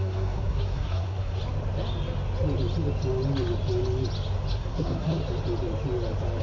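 Birds calling: many short high chirps throughout, and from about two and a half seconds in a low call of short stepped notes, repeated for about three seconds.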